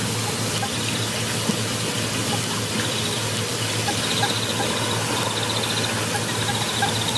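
Outdoor ambience at a waterhole: a steady hiss with a low hum, and a bird's short high trills repeating every second or two.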